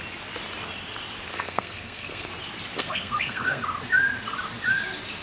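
A songbird in tropical rainforest sings a short phrase of clear, slurred whistled notes about halfway through. Quiet forest ambience and a faint steady high tone run underneath.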